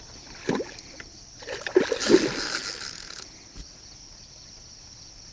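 A hooked common carp splashing and thrashing at the water's surface close to the bank as it is played in toward the net. A burst of splashing comes about two seconds in and lasts over a second.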